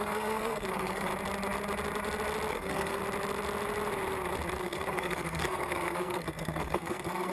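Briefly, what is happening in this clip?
MAC Minarelli 125cc two-stroke KZ gearbox kart engine racing at close range, its revs climbing and dropping over and over through gear changes and corners.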